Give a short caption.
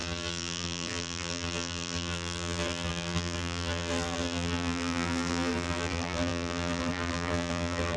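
Liebherr 900 Litronic excavator's diesel engine running steadily, its pitch shifting a few times as the boom works.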